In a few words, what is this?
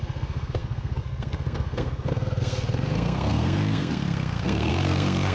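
motorcycle engine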